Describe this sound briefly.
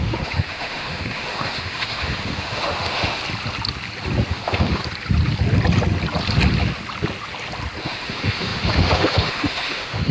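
Wind buffeting the microphone in irregular low gusts, over a steady hiss of outdoor background noise.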